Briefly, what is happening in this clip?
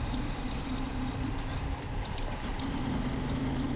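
Junak M12 motorcycle engine running steadily while riding at an even speed, with road and wind noise.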